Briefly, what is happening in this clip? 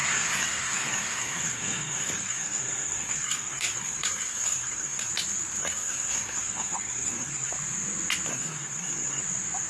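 Hens pecking at pieces of yellow jacket nest comb on asphalt: a few sharp beak taps and soft clucking. A steady high-pitched trill of crickets runs underneath.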